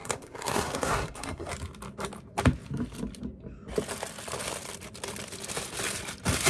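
Plastic carrier bag and aluminium foil food wrapping crinkling and crackling as they are handled and opened. There is a short pause about halfway. The sound stops abruptly near the end.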